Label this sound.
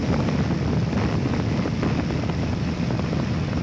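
airplane engine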